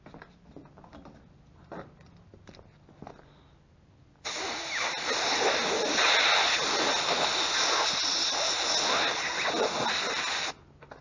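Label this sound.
air blow gun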